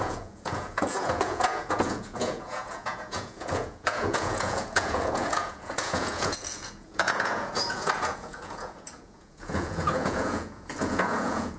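Sheet-metal shielding and plastic chassis parts of an HP LaserJet 6P laser printer being bent, pried and pulled apart by hand: irregular clatter and rattling with sharp knocks, pausing briefly now and then.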